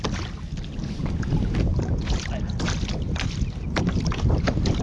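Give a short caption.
Wind buffeting the microphone as a low rumble, with small choppy waves slapping and lapping against the kayak's hull in many short splashes.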